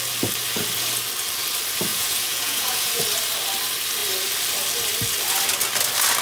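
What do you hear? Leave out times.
Sliced onions and mushrooms sizzling in olive oil in a nonstick skillet while a wooden spatula stirs them, with a few light taps of the spatula on the pan.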